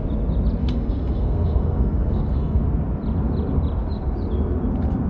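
A steady low rumble, with small birds chirping many times in short high notes over it and a single sharp click about half a second in.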